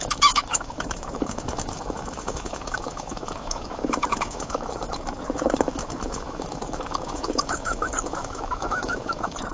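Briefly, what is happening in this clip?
Bats calling.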